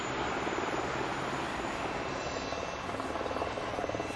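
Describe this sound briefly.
Aircraft overhead, a steady loud rumble with a fast, even throbbing pulse.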